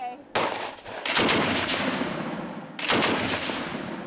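Hotchkiss Model 1928 machine gun firing short bursts: one shot about half a second in, then two brief bursts of a few rounds each, near a second and a half and near three seconds. Each burst trails a long echo.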